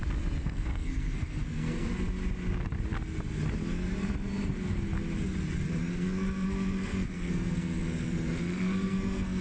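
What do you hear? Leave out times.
Arctic Cat ZL 440 snowmobile's two-stroke engine running at trail speed.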